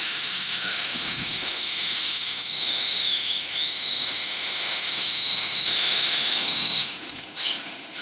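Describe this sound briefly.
Seben HR2 Nissan GT-R radio-controlled drift car with its small electric motor whining up and down with the throttle, and tyres scrubbing on asphalt as it slides.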